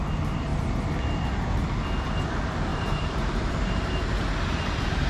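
Heavy diesel truck engine running as a MAN TGX semi-truck pulls up close at low speed, with a reversing alarm beeping steadily about once a second.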